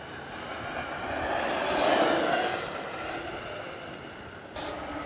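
Radio-controlled electric monster truck driving past: a rushing motor-and-tyre noise that swells about two seconds in and then fades, with an abrupt change in the sound near the end.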